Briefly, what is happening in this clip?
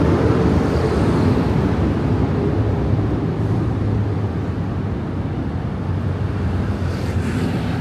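Steady city road traffic.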